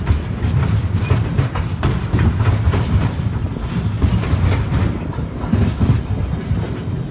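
Open-sided tourist train carriage rumbling along while moving, a steady low drone with scattered light rattles and clicks.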